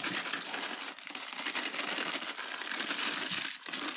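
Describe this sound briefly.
Sequins and paper confetti being shaken out of plastic bags onto slime: the packets crinkle and a dense patter of small pieces falls. It comes in three spells.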